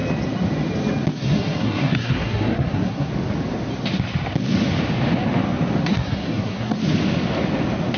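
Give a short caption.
Aerial fireworks display: a continuous barrage of shell bursts.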